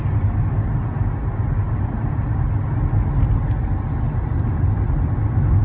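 Steady low rumble of a car driving, heard from inside the cabin, with tyre noise from the rain-wet road.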